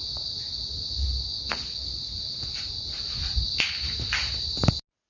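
A steady high-pitched insect trill with a few sharp clicks over it; it cuts off abruptly near the end.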